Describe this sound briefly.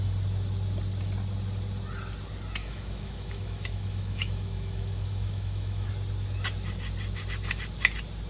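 Small metallic clicks and taps from tweezers working in a dial indicator's brass gear movement: a few single clicks.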